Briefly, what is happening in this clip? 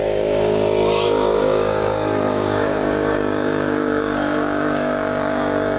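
An engine running at a steady speed: a constant, even hum that holds one pitch throughout.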